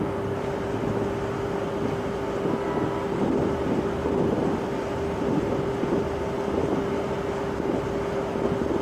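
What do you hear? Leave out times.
Distant fireworks: a continuous run of muffled bangs and crackle from a shell barrage several kilometres off, over a steady hum.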